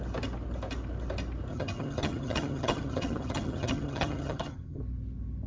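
Domestic electric sewing machine running a straight stitch through thick plush blanket fabric, with a steady rapid clicking of about four to five stitches a second. It stops about four and a half seconds in.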